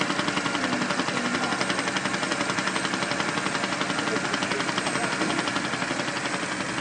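Claas tractor's diesel engine running under load as it pulls a reversible plough through the soil, with a fast, even pulsing throughout.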